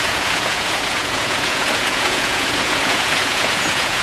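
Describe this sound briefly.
Steady rain pattering on the plastic sheeting of a greenhouse roof, heard from underneath inside the greenhouse. A faint low drone sits beneath it for the first two-thirds.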